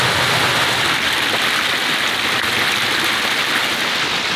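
Shallow rocky mountain stream flowing: a steady rush of water, with one short tick a little past the middle.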